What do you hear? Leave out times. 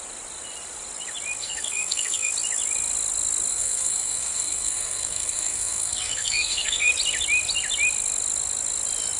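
Steady high-pitched shrilling of field insects.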